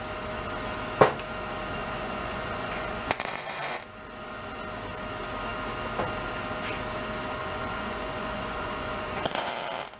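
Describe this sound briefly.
MIG welder laying four short tack welds on a thin motorcycle exhaust pipe patch: each tack is a brief burst of arc crackle. Between the tacks a steady hum runs, rising in pitch and settling after the first tack.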